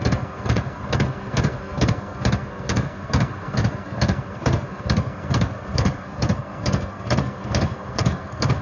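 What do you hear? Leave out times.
Farm tractor's diesel engine running steadily under load while driving a rear-mounted rotary mulcher through soil.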